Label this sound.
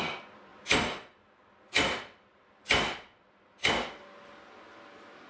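hammer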